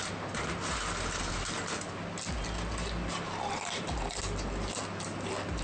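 Black ghost pepper potato chips being bitten and chewed close to the microphone: a run of crisp crunches, loudest about three and a half seconds in.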